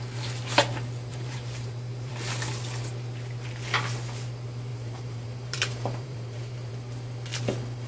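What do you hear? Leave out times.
Scissors snipping through carnation stems.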